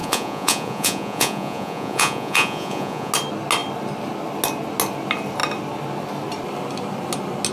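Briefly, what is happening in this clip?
Hand hammer striking hot mild steel on a small 30 kg Acciaio anvil.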